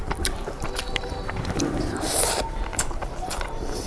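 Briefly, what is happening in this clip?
Close-up chewing and biting mouth sounds of a person eating fried rice and chicken by hand: a steady run of small wet clicks and smacks.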